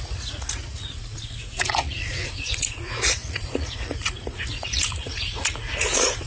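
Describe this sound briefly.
Close-up eating sounds: a person chewing and biting fish head flesh, with scattered clicks of a spoon against a metal plate, over a steady low rumble.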